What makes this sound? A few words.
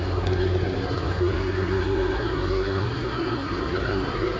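motorcycle engine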